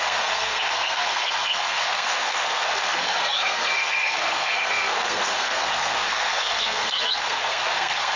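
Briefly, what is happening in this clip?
Steady rushing, water-like hiss, with a few faint brief chirps or voices over it.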